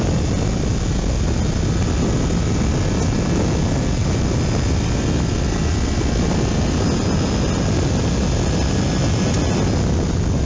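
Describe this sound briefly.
Porsche Cayman GT4 Clubsport's naturally aspirated flat-six, heard from inside the cabin at full throttle.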